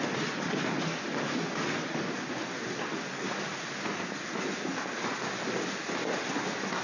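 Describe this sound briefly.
Footsteps climbing concrete train-station stairs, a few separate steps standing out over a steady hiss of rain.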